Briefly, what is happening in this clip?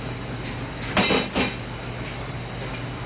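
Busy commercial kitchen: a steady hum from the ventilation hood, with short clatters of metal utensils and pans on the cooking line.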